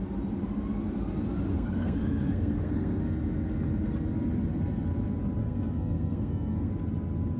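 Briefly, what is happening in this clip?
Boeing 737-800's CFM56 jet engines heard from inside the cabin, spooling up.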